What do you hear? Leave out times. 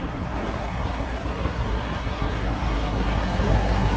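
Diesel-hauled freight train passing close by.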